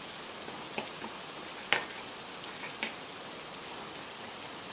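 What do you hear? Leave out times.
Tomato chutney simmering in a kadai: a steady soft sizzle with a few scattered pops and spatters as the thick paste bubbles.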